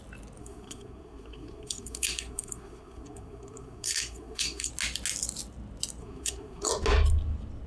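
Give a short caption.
Snow crab shell cracking and snapping as meat is picked out by hand, close to the microphone.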